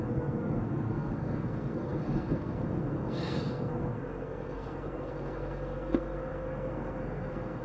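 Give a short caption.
Steady engine and road noise of a moving car, heard from inside the cabin, with a hum that drifts slightly in pitch.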